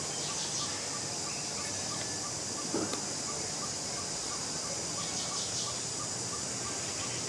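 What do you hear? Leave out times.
Outdoor insect drone: a steady high-pitched buzzing that swells in short pulses.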